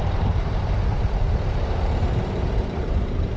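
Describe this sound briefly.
Steady engine and tyre noise of a car driving on city streets.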